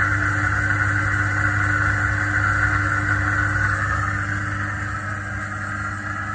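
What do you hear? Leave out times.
Miele G7392SCVi dishwasher's pump running to pump away the water emptied from the heat accumulator, which the owner takes to be the main pump.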